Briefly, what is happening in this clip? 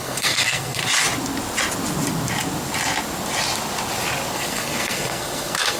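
Irregular short clicks and knocks as a Labrador puppy noses and mouths a hard bone-shaped dog biscuit on brick paving, the biscuit clacking and scraping against the bricks.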